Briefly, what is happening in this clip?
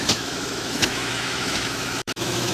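Diesel engines of a transit mixer truck and concrete pump running steadily while concrete is pumped.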